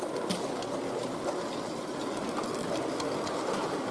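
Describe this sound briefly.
0 gauge model goods trains running on layout track, a steady rumble and clatter of wheels.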